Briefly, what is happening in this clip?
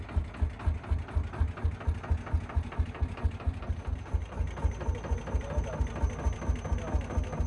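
Lanz Bulldog tractor's single-cylinder two-stroke hot-bulb engine running at low revs, a steady, even beat of single firing strokes with no change in speed.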